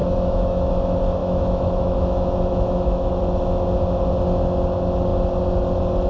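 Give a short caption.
Honda CB650R's inline-four engine running at steady cruising revs, its pitch holding nearly constant while riding.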